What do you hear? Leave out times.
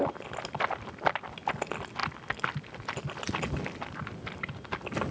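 Close-miked chewing of soft, chewy fishcake.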